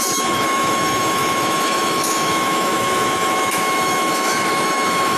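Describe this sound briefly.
3D printer standing idle after a finished print, its fans running with a steady hum and a high whine. A few light clicks and taps sound over it.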